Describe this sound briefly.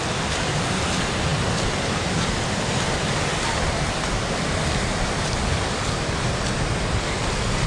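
Sea surf washing and breaking on a rocky shore, with wind rumbling on the microphone.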